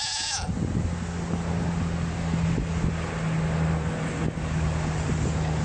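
A goat bleats once, short and high, right at the start. From about half a second in, a steady low hum like a distant motor holds, with wind rumbling on the microphone.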